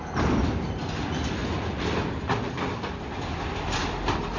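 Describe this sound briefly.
Trucks driving off a ferry onto a steel-grated ramp: engines running, with clanks and rattles as the wheels roll over the steel plates.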